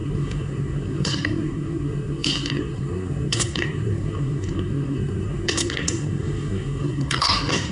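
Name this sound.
pump dispenser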